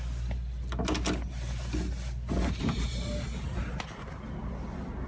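Door deadbolt's thumb-turn clicking sharply about a second in, followed by softer knocks and rattles as the door is opened, over a steady low hum.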